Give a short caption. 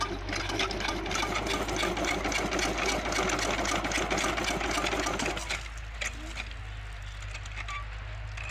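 Water poured into the priming inlet of an old Kirloskar diesel water pump, splashing and gurgling as the pump is primed before starting.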